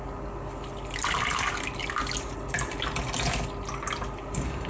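Hands swishing grated potato in a bowl of cold water and lifting out a dripping handful, with soft, irregular splashes and drips: rinsing the starch out of the grated potato.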